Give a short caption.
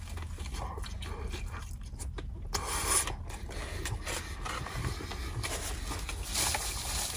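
Close-up chewing of a mouthful of burger, with soft irregular wet crackles, over a low steady hum.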